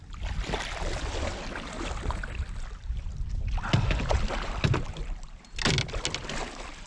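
Water splashing and lapping against a canoe while a large northern pike lies in a landing net alongside, with a few sharp knocks against the hull, the loudest about three and a half and five and a half seconds in.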